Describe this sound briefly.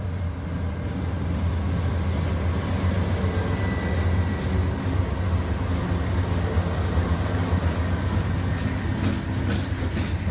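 Freight train's diesel locomotives approaching and passing, their low engine rumble growing steadily louder.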